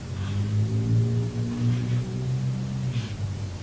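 A man's low, closed-mouth hum, held for about three seconds with small steps in pitch, then fading out.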